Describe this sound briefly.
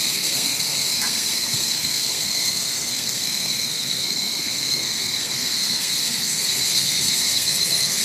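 Steady chorus of insects: a continuous high, shrill drone with no pauses or changes.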